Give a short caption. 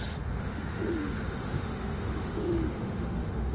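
Feral pigeons cooing.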